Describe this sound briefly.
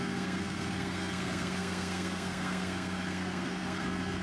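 Heavy diesel engine of road-construction machinery running steadily at a constant speed.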